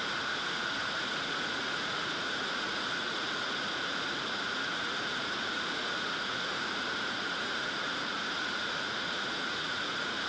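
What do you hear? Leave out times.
Loud rushing airstream over a Nimbus-2 glider's fuselage with a steady whistling hum, heard from a camera on top of the fuselage during the brake-parachute landing approach.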